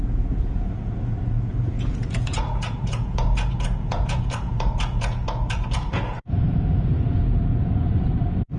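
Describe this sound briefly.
A steady low mechanical rumble.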